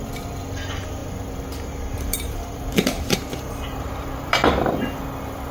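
Glass jars and a spoon clinking and knocking together and against the wooden table: two quick clinks about three seconds in, then a louder knock with a short ring about a second and a half later, over a faint steady hum.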